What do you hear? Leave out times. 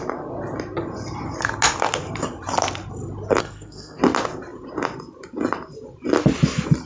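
Pieces of baked clay being bitten and chewed in the mouth: a run of sharp, irregular crunches.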